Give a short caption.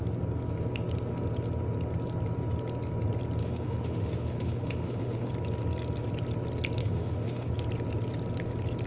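Butter sizzling faintly with fine crackles as it browns in a stainless steel bowl: its water has cooked off, so the boiling bubbling has died down and foam is rising, the stage where it starts to brown.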